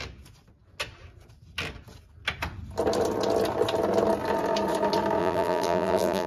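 A few light clicks and knocks as the radiator drain cock is worked open, then, about two and a half seconds in, a steady stream of Toyota pink coolant pouring from the Tundra's radiator drain into a drain pan, with a steady ringing hum from the pan.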